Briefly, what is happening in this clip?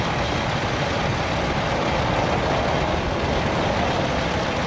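Chevrolet Silverado's 5.3-litre Vortec V8 idling steadily.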